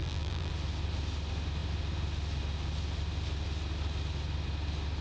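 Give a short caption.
Steady, loud low rumble of a ship's engines and machinery, unchanging throughout, with faint steady whining tones on top.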